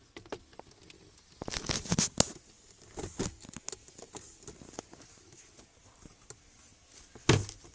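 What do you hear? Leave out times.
Plastic glovebox of a Toyota Hilux Revo being handled and fitted back into the dashboard: scattered plastic knocks and clicks.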